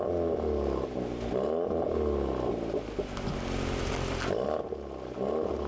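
Volkswagen Golf 8R's turbocharged 2.0-litre four-cylinder revved several times while standing, the pitch climbing and falling with each blip, through its MG Motorsport aftermarket exhaust.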